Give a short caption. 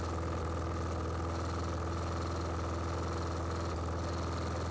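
John Deere JS20 push mower's small four-stroke engine being started.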